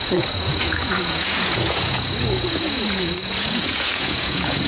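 Mountain gorillas making low grunting calls, several of them sliding up and down in pitch, with leaves rustling, over a steady high insect-like whine.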